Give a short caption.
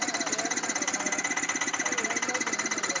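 Engine of a two-wheel walk-behind hand tractor running steadily at idle, with an even, rapid beat.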